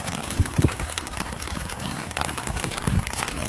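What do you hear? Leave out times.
Steady rain falling, an even hiss dotted with countless separate drop ticks.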